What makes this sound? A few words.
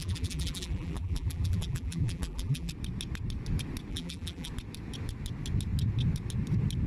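seashell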